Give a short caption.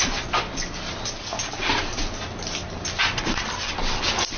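An English Bulldog and a Greater Swiss Mountain Dog moving about and nosing each other close up. Irregular clicks, scrapes and jingles run throughout.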